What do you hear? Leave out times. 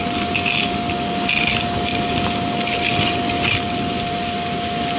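Shark Navigator upright vacuum running with a steady motor whine, crunching and crackling as it picks up crunchy debris.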